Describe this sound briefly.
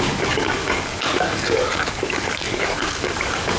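People chewing and biting food close to the microphone, with crunching and many short crisp clicks.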